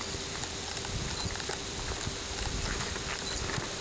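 Footsteps on a dirt forest trail: irregular crunches and knocks of shoes on soil, twigs and litter, over a steady hiss.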